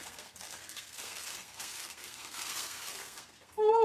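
Clear plastic packaging crinkling and rustling as it is handled, a steady crackle; a voice starts loudly near the end.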